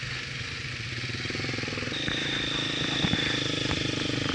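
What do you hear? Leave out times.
Quad bike engines running steadily.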